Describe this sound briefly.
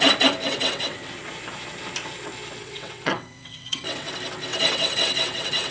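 Knee mill spindle turning a boring bar with a left-hand high-speed-steel tool, cutting a cement mixer yoke journal down to the shoulder: a metal-cutting scrape over a steady whine that pulses rhythmically.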